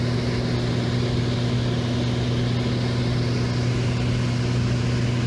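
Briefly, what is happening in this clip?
Piston engine and propeller of a small high-wing plane in level flight, a loud, steady drone with an even low hum, heard from inside the cabin.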